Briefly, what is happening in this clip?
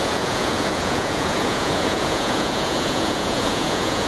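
Iguaçu Falls: a huge volume of brown floodwater plunging and crashing, heard as a loud, steady rush of water.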